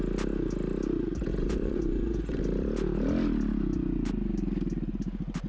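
Motorcycle engine under throttle during a wheelie, its pitch swinging up and down as the rider works the throttle, then dropping to a low, slow putter about four seconds in as the bike rolls off.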